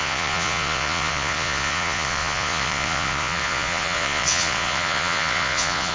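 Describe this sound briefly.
John Deere 3350 tractor's diesel engine running steadily, its pitch shifting slightly a couple of times.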